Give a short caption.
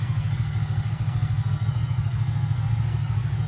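Ducati Panigale 959's V-twin engine idling steadily.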